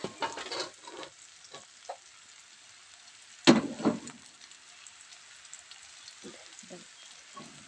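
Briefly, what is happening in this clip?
Sliced shallots, garlic and chilli sizzling in hot oil in a wok, being fried until fragrant, while a slotted spatula scrapes and taps against the pan.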